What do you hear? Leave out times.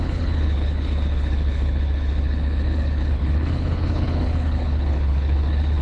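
Motorcycle engine running steadily at low speed.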